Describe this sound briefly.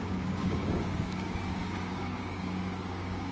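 Comeng electric suburban train running at the platform with a steady hum.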